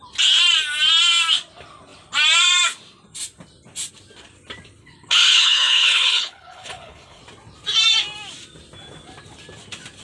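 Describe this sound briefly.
Goat kids bleating over and over with loud, quavering calls while they are held and sprayed on the mouth for orf, with short clicks between the calls.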